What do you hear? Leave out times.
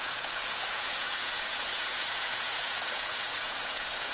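Strained tomato, onion and garlic purée poured onto rice toasted in hot oil, sizzling and hissing loudly in the pan. The sizzle starts suddenly and slowly dies down.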